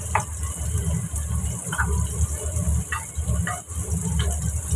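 Sliced shallots sizzling in oil in a wok. A spatula scrapes and knocks against the pan every second or so as they are stirred, over a steady low rumble.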